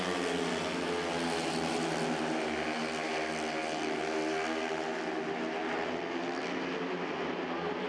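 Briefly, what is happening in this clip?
A pack of speedway bikes' 500 cc single-cylinder methanol engines racing around the track, their pitch rising and falling as they sweep round the bends.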